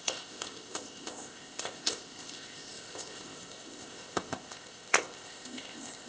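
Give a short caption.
Chicken pieces and bell peppers sizzling in a pan while a wooden spatula stirs them, scraping against the pan.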